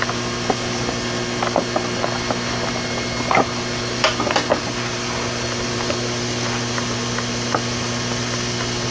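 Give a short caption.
HHO electrolysis cell with 304 stainless steel plates in baking-soda water, running at about 20 amps and fizzing steadily as it gives off gas, foaming up the jar. A steady electrical hum runs under it, with scattered small clicks and pops.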